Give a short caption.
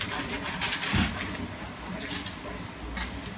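Crinkling and scratching of a plastic-wrapped sanitary napkin as an Abyssinian kitten paws, bites and bats it over a wooden floor, in quick irregular rustles.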